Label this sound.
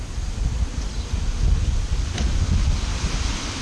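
wind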